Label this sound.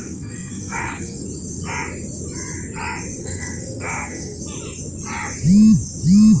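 bird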